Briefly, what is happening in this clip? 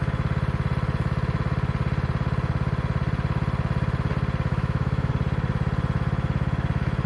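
Troy-Bilt Bronco lawn tractor's 19 hp Kohler Courage engine running steadily.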